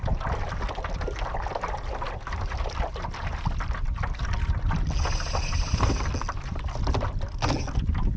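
Water sloshing and gurgling against the hull of a plastic pedal kayak, with scattered small knocks and clicks. A brief high hiss comes about five and a half seconds in.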